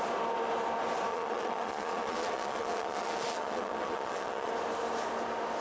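Freight train moving away: the rear locomotive's diesel engine is a steady hum over wheel and rail noise, fading slowly as it recedes.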